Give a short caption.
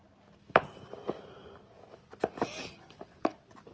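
Handling noise from a cardboard mailer box being handled and opened.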